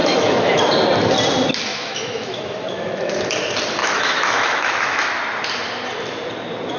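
Voices and calls echoing in a large sports hall, with many short sharp hand slaps as the handball players high-five one another along the line.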